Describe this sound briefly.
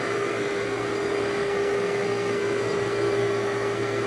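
Workhorse commercial upright vacuum cleaner running steadily while pushed over carpet, its motor giving a constant hum over a loud rush of suction; the hum wavers briefly a few times.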